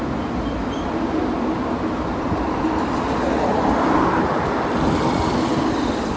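Steady rumble and hiss of road traffic, swelling about three and a half seconds in.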